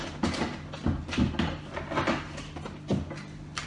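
Rustling and crinkling of plastic-wrapped tackle packets being rummaged out of a cardboard box, in irregular bursts with a couple of sharp clicks near the end.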